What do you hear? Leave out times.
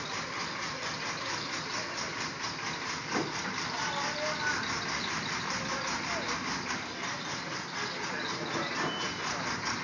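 Backhoe loader's diesel engine running steadily as the machine moves through flood water, with people's voices around it.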